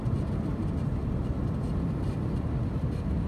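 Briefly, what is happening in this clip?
Steady roar of cabin noise inside an Airbus A319 airliner descending on approach, from its engines and the airflow over the fuselage. A low hum comes and goes, and there are a few faint clicks.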